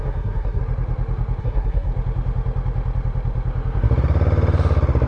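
Honda NX500's 471 cc parallel-twin engine idling with a steady low pulse, then about three and a half seconds in it gets louder as the bike pulls away.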